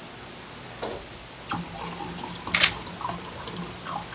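Water poured in a thin stream from a bottle into a drinking glass, faint, with one sharp tick a little under three seconds in.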